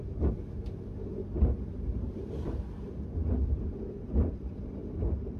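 Miele W1 WCR 890 WPS front-loading washing machine tumbling a load of shirts: a low drum rumble with a soft thud of laundry dropping about once a second, and a brief hiss about halfway through.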